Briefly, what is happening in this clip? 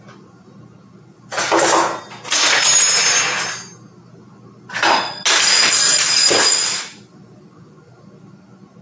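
Kitchen drawer and cabinets clattering and banging in four loud bursts, one of them as a drawer slides open, with quiet room tone between the bursts.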